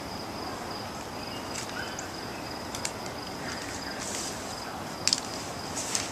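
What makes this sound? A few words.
sleeping bag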